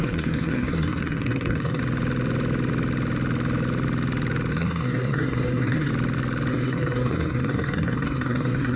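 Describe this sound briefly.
Single-cylinder diesel engine of a two-wheel walking tractor (power tiller) running steadily under load as it hauls a loaded trailer through deep mud.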